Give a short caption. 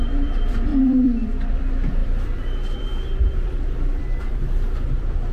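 Seoul Gyeongui-Jungang Line electric commuter train running, heard from inside the carriage as a steady, loud low rumble.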